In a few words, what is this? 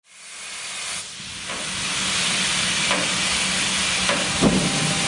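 steam locomotive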